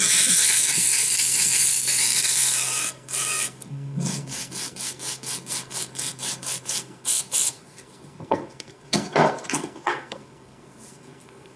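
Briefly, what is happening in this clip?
A cloth rubbing and wiping over metal airsoft gun parts in quick repeated strokes.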